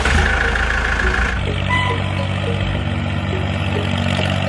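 Diesel tractor engine starting up, loudest in the first moment, then running at a steady idle.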